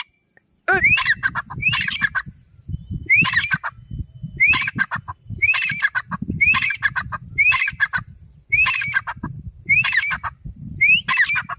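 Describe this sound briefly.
Female grey francolin calling.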